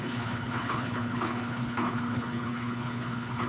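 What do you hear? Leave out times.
Blanchard No. 18 vertical-spindle rotary surface grinder running: a steady hum from the spindle motor and the turning 36-inch magnetic chuck table, with a few light clicks.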